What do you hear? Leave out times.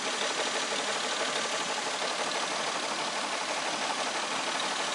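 2000 Mazda 626's 2.5-litre DOHC V6 engine idling steadily.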